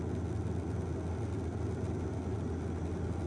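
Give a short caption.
Airliner cabin noise during the descent to landing: the steady drone of the engines and airflow heard from inside the cabin, with a thin high whine held throughout.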